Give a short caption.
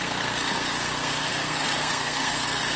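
REDVERG RD-SB60/950BS-E two-stage snowblower's small gasoline engine running steadily under load.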